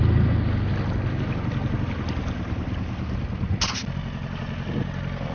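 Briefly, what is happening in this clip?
Storm F18 four-stroke outboard motor running steadily, pushing an inflatable boat along, during its running-in period.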